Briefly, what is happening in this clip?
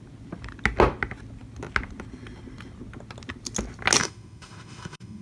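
Sporadic clicks, taps and scrapes of a utility knife cutting a notch into a plastic soldering-iron housing while it is handled, with a few sharper knocks.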